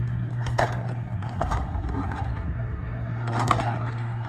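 Small twig fire crackling with a few sharp pops, over a steady low hum.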